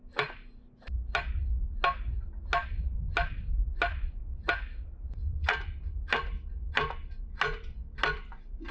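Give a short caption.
Manual post driver pounding a steel fence post into the ground.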